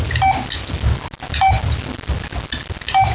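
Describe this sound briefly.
Keypad key tones of a Nokia 2608 flip phone.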